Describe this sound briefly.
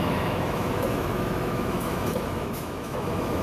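Richpeace CNC automatic pattern sewing machine running as it stitches a collar held in a clear template, in a steady mechanical din with a few sharp clicks.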